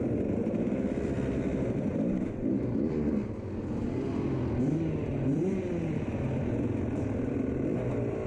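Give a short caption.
Enduro motorcycle engine heard up close from the rider's own bike, revving up and down continually as it picks its way over rocks and water.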